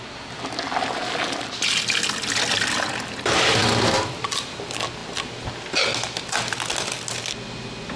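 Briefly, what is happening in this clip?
Liquid ice cream base being poured through a mesh strainer into a stainless steel pot.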